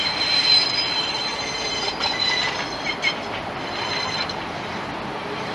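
Railway wheel squeal on a curve: a high-pitched squeal at about 4,000 hertz with fainter higher tones, over steady wheel-rail rolling noise. The squeal weakens after about three seconds.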